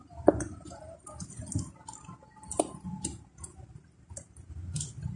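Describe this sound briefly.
Sticky glue slime being kneaded and pulled by hand, giving a scatter of soft, irregular clicks and pops.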